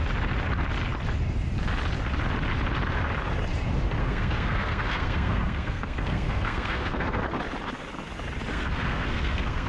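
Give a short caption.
Canyon Strive enduro mountain bike descending a dirt and rocky trail at speed: wind buffeting the handlebar-mounted camera's microphone, with tyres rolling over dirt and loose rock and the bike rattling.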